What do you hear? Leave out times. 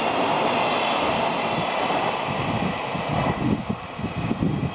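Freight train hauled by an EF65 electric locomotive passing at speed.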